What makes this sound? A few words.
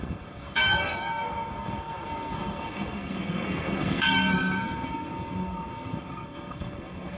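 church bell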